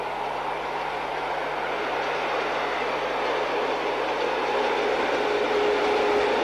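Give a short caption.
Rhaetian Railway electric locomotive and passenger coaches passing on metre-gauge track.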